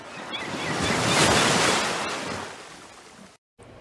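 Ocean wave surging and breaking: a rush of water noise that swells to a peak about one and a half seconds in, then fades away and stops just before the end.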